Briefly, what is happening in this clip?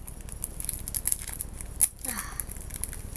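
Plastic shrink-wrap on a Blu-ray case crinkling and tearing as it is peeled open, with scattered clicks from handling the case.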